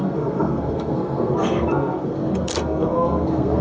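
A few faint clicks and taps of ring light parts being handled while a part is unlocked, the sharpest about two and a half seconds in, over a steady low hum.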